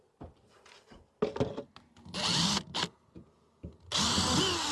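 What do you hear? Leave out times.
Scattered short knocks from climbing a ladder.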